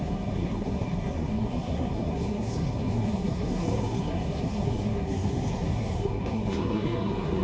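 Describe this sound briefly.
Queensland Rail NGR electric multiple unit heard from inside the passenger car while running at speed: a steady rumble of wheels on rail and the car body.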